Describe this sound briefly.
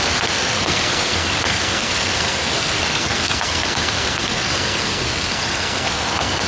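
Steady rain falling.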